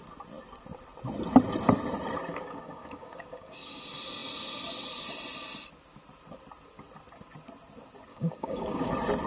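Underwater scuba breathing: exhaled bubbles from a diver's regulator burble past in two bursts, one about three seconds in lasting two seconds and another near the end, with clicks and knocks between breaths.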